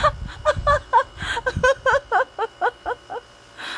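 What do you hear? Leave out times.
A person laughing.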